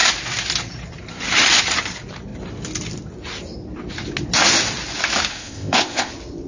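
Wooden prop poles being handled at the foot of a banana plant among dry banana leaves: irregular rustling and scraping with a few sharper knocks, the loudest about four and a half seconds in.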